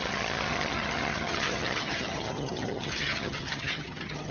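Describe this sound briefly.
Off-road go-kart's small engine running as the kart drives over a bumpy dirt trail.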